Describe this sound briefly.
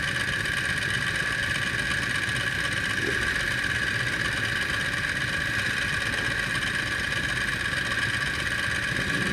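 Ducati sportbike engines idling steadily at a standstill.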